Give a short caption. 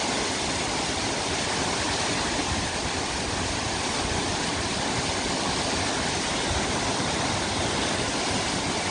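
Large waterfall pouring down a steep rock face into a plunge pool: a loud, steady rush of falling and churning water.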